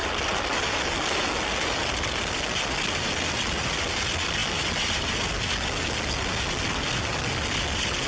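Severe thunderstorm wind and heavy rain buffeting a car, heard from inside the cabin as a steady rushing noise over a deep rumble.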